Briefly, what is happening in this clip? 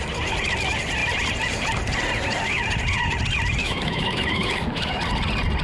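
Spinning reel being cranked steadily, its gears whirring as line is retrieved with a small fish on, over a low rumble.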